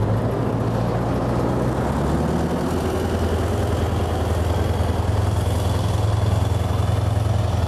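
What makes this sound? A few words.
tractor engine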